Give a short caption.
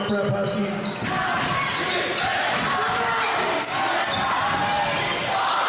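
Basketball being dribbled on a gym floor under the steady noise of a large crowd echoing in a high school gymnasium.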